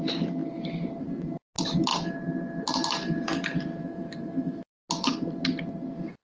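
Irregular keyboard typing and clicks at a computer console over a steady low hum. The sound cuts out completely for short moments a few times.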